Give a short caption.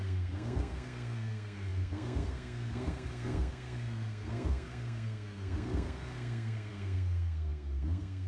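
Volkswagen Golf Mk7 GTI's turbocharged 2.0-litre four-cylinder through an aftermarket MG Motorsport quad-tip exhaust.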